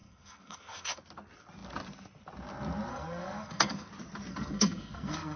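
Electric motor of a powered hand-truck dolly whirring as it drives, its pitch shifting, starting about halfway in, with two sharp clicks about a second apart.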